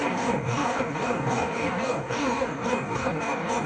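Starter motor cranking the Dodge D300 truck's engine in a steady, rhythmic churn without it firing or catching: the engine is getting no spark.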